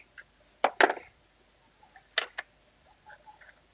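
Sharp clicks and knocks of a hard plastic miniature-kit sprue being handled. There is one click at the start, a louder cluster about a second in, two more a little past halfway, and faint ticks near the end.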